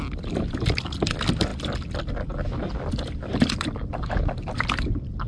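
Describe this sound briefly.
Small waves lapping against a plastic sit-on-top kayak's hull: many quick, irregular splashes and knocks over a low rumble.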